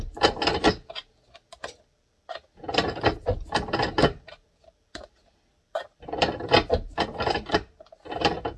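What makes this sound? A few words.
ratchet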